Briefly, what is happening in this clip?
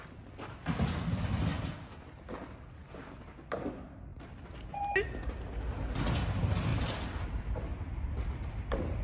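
A dog running and jumping on artificial turf in a large hall: soft patter and rustle of running feet in two stretches, with a few light knocks.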